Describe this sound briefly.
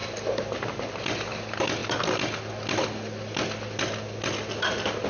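Paintball fire: irregular sharp pops and knocks.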